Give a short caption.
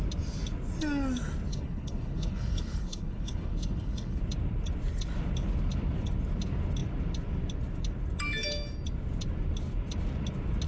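Strong wind buffeting a stopped car, a steady low rumble.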